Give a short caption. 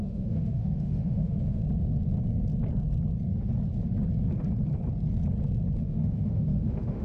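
Strong wind buffeting a GoPro's microphone on a moving bicycle: a steady, low rumble.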